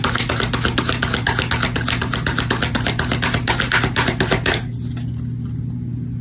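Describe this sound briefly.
A tarot deck being shuffled by hand.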